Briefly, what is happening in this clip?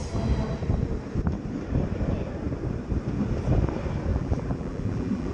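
A Stadler FLIRT electric multiple unit (tpf RABe 527) passing close by: its wheels rumble and clatter on the rails, with a faint steady high whine above the noise. The rumble eases just as the last car goes by.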